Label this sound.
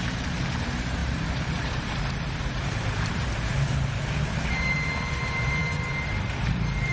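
vehicle convoy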